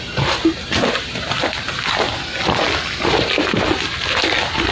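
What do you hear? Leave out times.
Footsteps on a leaf-strewn dirt forest trail.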